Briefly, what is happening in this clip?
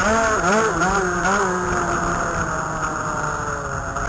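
Dirt bike engine being ridden hard.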